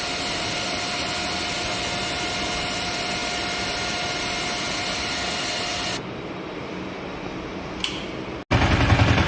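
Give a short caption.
Yamaha R15 V4's 155 cc single-cylinder engine running with its newly replaced electric radiator fan spinning, heard close up at the radiator. The fan now switches on as the engine heats up, curing the overheating that showed as 'HI' on the meter.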